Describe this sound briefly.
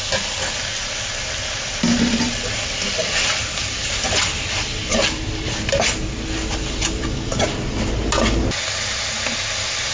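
A metal spoon stirring and scraping in an aluminium pot, with many sharp clinks against the metal, while herb paste and meat sizzle frying in the pot.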